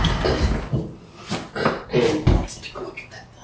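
A kitchen cabinet door shutting at the start, then scattered knocks and shuffling with some low, indistinct talk.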